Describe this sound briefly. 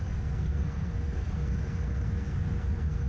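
Cabin noise of a Boeing 787-9 taxiing.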